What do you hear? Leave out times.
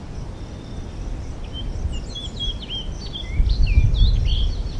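Rural outdoor ambience: birds chirping and trilling, with uneven gusts of wind rumbling on the microphone.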